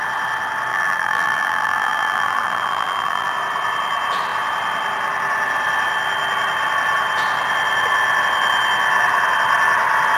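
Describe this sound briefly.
HO-scale model freight train running through a yard, giving a steady high-pitched whining squeal.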